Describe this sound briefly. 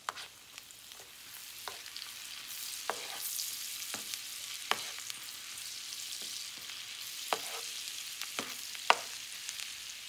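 Minced garlic sizzling in melted butter in a nonstick frying pan.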